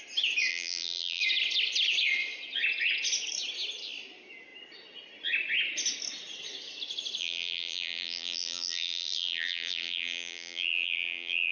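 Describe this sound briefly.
Songbirds singing.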